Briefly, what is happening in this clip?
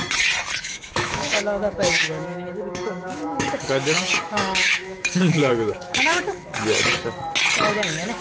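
Metal spatula scraping and clanking against a heavy metal kadhai in repeated irregular strokes, stirring grated carrots as they roast for halwa.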